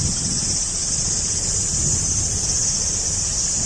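Steady, high-pitched chorus of cicadas singing without a break, with low wind buffeting on the microphone underneath.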